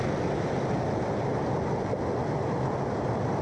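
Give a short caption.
Rushing water of a small, rocky trout stream running over stones and small cascades.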